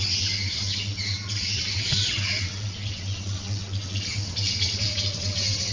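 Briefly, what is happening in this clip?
Kitten mewing.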